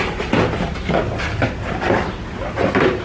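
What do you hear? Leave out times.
Handling of a new plastic coolant expansion tank as it is picked up.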